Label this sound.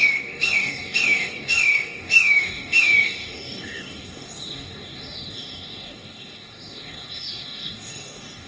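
hawk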